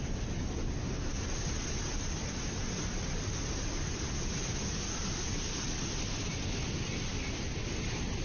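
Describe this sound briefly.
Steady rush of white water from a large waterfall cascading over rocks, close by, with some wind on the microphone.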